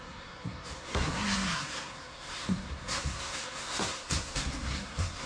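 Footsteps and a run of irregular knocks, clanks and rustling as a person picks up and handles a tubular steel K-frame.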